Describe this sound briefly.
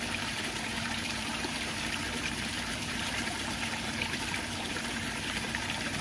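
Water and vinegar flush solution running steadily through a Yamaha outboard and pouring back into its tub, circulated by a submersible utility pump, with a steady low hum throughout.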